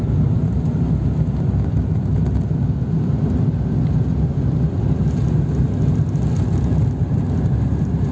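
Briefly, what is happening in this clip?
Airbus A350-1000's Rolls-Royce Trent XWB-97 engines at takeoff thrust, heard inside the cabin: a loud, steady rumble with a high engine whine that rises slowly in pitch as the jet rolls down the runway and climbs away.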